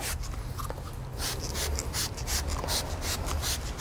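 Hand trigger spray bottle misting a fabric protector onto a cloth car seat: a quick series of short, quiet hissing spritzes.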